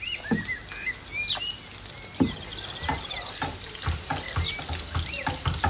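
Slivered garlic sizzling in hot oil in a frying pan, with a knife and then a wooden spatula knocking and scraping against the pan, the stirring knocks coming thick and fast from about three seconds in. Birds chirp throughout.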